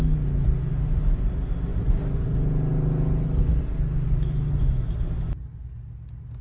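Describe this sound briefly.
2004 Ford Mustang GT's 4.6-litre two-valve V8 through a full aftermarket exhaust, heard from inside the cabin while driving.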